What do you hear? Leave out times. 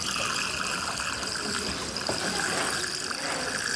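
Water running through the pressed paddle valve of an automatic livestock drinking bowl into the bowl, flowing steadily.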